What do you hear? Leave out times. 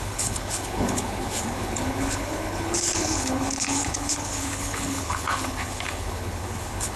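Glossy comic book pages being turned by hand.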